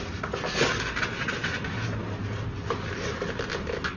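Handling noise from a plastic helmet with a foam camera box as it is lifted and pulled on: irregular rubbing and scraping with a few light clicks.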